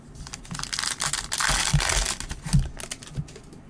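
Foil trading-card pack wrapper crinkling and tearing in gloved hands, building from about half a second in and loudest around two seconds, followed by a few sharp clicks.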